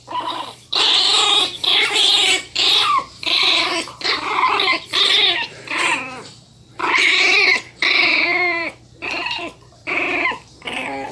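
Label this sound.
dog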